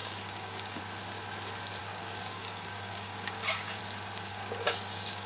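Minced-meat shami kababs sizzling as they shallow-fry in a little oil in a frying pan: a steady crackling hiss. About four seconds in, a metal spatula scrapes and taps against the pan as it slides under a kabab to turn it.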